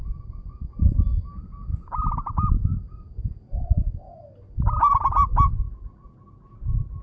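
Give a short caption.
Zebra dove (perkutut) cooing.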